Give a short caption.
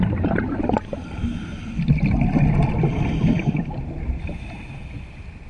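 Scuba regulator breathing heard underwater.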